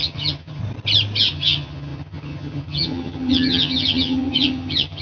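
A small bird chirping nearby: short high notes in groups of two or three, with a quick run of notes about three and a half seconds in. A low hum comes and goes underneath.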